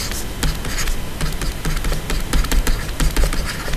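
Stylus writing on a tablet: irregular quick taps and short scratches as letters are drawn, over a low steady hum.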